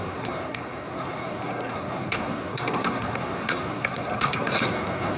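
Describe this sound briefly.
Computer keyboard typing in quick irregular bursts of keystrokes.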